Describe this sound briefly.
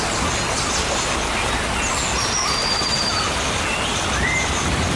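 Rainforest ambience.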